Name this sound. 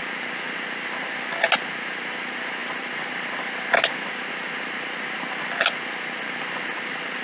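computer mouse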